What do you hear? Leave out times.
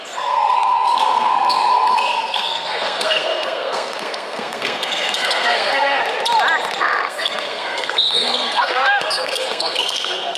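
Basketball game in a large indoor hall: the ball bouncing on the hardwood court, sneakers squeaking, and players and spectators calling out.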